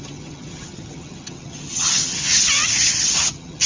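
A hiss of air comes in about two seconds in, over a steady low hum, and ends in a sharp click just before the end.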